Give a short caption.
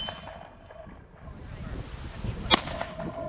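9mm pistol shots, with steel target plates clanging as they are hit.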